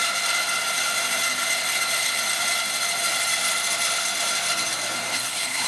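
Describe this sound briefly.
Bandsaw running with its blade cutting through thin aluminum sheet: a steady machine whine with the noise of the cut over it.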